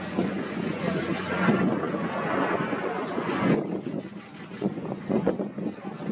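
Bombardier Dash 8 Q400 turboprop climbing away after takeoff, its two Pratt & Whitney PW150A engines and propellers droning steadily, then growing fainter from about four seconds in as it recedes.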